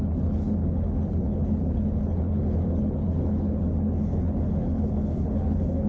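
Inside an Iarnród Éireann Class 2600 diesel multiple unit moving slowly: the underfloor diesel engine gives a steady low hum, with faint rumble from the running gear and a couple of light ticks.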